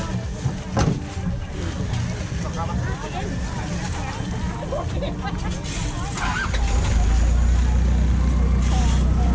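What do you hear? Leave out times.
Toyota Hilux pickup truck.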